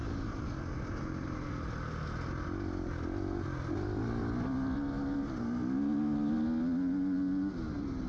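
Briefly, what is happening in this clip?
Enduro dirt bike engine revving hard and easing off over and over as the throttle is worked, its pitch climbing and falling with a couple of sudden drops when the throttle is shut.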